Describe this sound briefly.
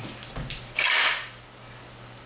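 Cats at play: a few light knocks and scuffles on the wooden floor and furniture.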